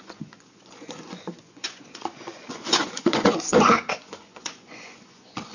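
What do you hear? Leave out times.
Handling noise of plush toys and toy furniture being picked up and moved: scattered knocks, taps and rustles.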